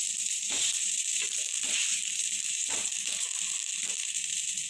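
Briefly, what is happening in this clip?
Gram-flour chila sizzling on a hot tava right after being flipped, its uncooked side now on the pan, with a few scrapes and taps of a steel spatula. The sizzle starts suddenly and eases off gradually.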